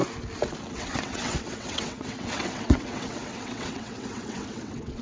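Plastic bag rustling and crinkling as it is handled and pulled out of a cardboard box, with a dull thump about two and a half seconds in.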